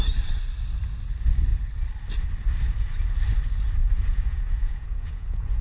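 Wind buffeting the camera microphone in a steady low rumble, over the faint high whine of the Traxxas X-Maxx 8S RC truck's 1600 kV brushless electric motor as it drives up the gravel pile, the whine bending in pitch near the start.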